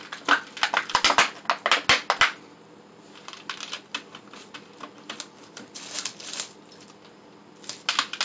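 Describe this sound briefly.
A cat clawing and scratching at a large plastic water jug.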